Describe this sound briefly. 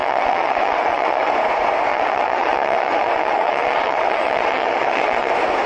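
Chennai Metro train running through an underground tunnel, heard from inside the carriage: a steady, even noise of wheels and running gear on the rails that never lets up.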